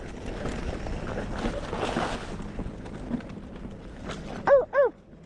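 Mountain bike rolling over a dirt trail, with tyre noise and small rattles from the bike. About a second before the end come two short calls in quick succession, each rising then falling in pitch, and these are the loudest sounds.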